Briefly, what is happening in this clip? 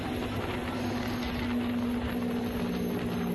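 Straight-piped diesel semi-truck engines running at highway speed, a loud steady drone over wind and road noise, heard from inside the cab.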